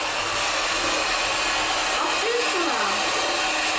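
Handheld electric mixer running steadily, its beaters whisking eggs and sugar in a mixing bowl.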